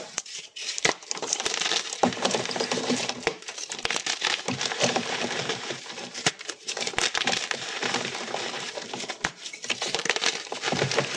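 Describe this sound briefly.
Dyed gym chalk blocks crumbling and crunching as hands squeeze and rub them into powder, a steady stream of crisp crackles and small snaps.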